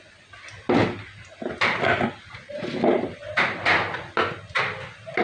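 A string of about eight sharp knocks and clatters, starting about half a second in, like kitchen things being handled and set down.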